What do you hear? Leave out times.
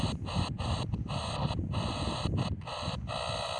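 Shortwave static hiss from a Tecsun PL-380 portable radio's speaker.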